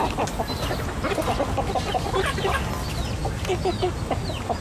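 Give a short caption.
A flock of chickens clucking as they forage and peck on bare ground, with many short calls overlapping throughout.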